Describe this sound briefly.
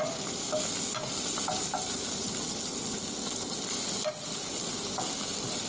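Yabby tails frying in butter and garlic in a non-stick pan: a steady high sizzle, with light clicks and scrapes of a fork turning them against the pan.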